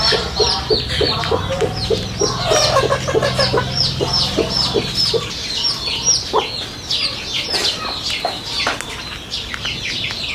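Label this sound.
animal call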